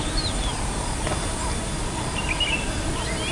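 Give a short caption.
Flies and other insects buzzing steadily.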